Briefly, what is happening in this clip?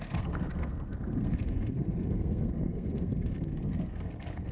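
Mountain bike riding fast down a dirt and gravel trail.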